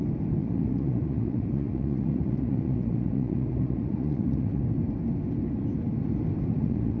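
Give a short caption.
Steady low rumble of engine and airflow noise inside an airliner cabin during the descent to land.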